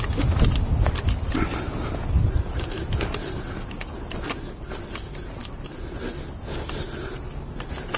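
Insects trilling: a loud, high-pitched, fast and even pulsing chorus that goes on without a break. Beneath it, faint footsteps on a wooden boardwalk.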